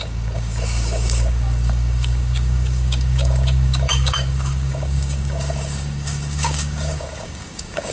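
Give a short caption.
Sharp knocks and clicks of food preparation at a stone mortar as chili paste is mixed and handled.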